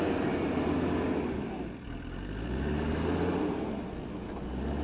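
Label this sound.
backhoe loader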